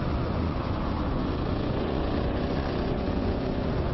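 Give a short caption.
A vehicle engine running under way, its pitch drifting up and down, mixed with heavy wind noise on the microphone.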